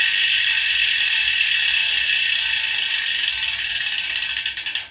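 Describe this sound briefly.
Freehub of a ceramic-bearing Powerway rear hub ratcheting as a carbon bicycle wheel spins.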